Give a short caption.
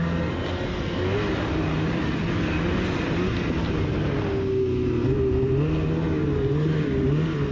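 2016 Polaris RMK 800's two-stroke twin engine, fitted with a Bikeman aftermarket exhaust can, running under way, its pitch rising and falling again and again as the throttle is worked on a tight, winding snow trail.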